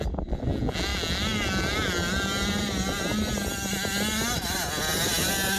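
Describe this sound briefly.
Motocross dirt bike engine revving hard, its pitch rising and falling again and again as the rider throttles on and off through soft sand.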